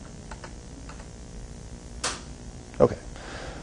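A few faint clicks and one sharper click a little past the middle, against low room hum in a quiet room; a man says "okay" near the end.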